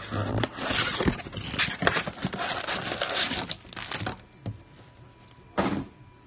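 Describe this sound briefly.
Hands opening a cardboard trading-card blaster box and handling the foil card packs inside: tearing cardboard and crinkling foil wrappers.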